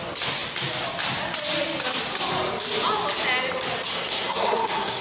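Double dutch jump ropes slapping a wooden gym floor in a steady rhythm, about two to three slaps a second, with voices chattering in the background.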